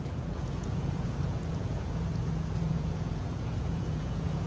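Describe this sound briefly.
Steady rain falling, an even hiss of drops.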